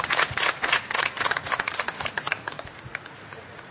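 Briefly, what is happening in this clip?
Audience applauding.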